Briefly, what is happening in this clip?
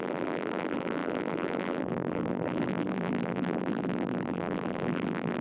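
Steady drone of a motor torpedo boat (Schnellboot) running fast through heavy sea, engine noise mixed with rushing water and wind.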